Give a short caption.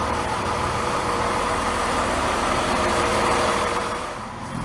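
A train.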